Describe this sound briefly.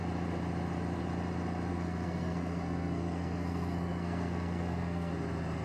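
Diesel engine of a hook-lift garbage truck running steadily while its hydraulics tilt a large roll-off container up to dump it.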